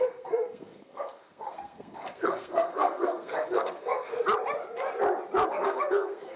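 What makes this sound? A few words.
dog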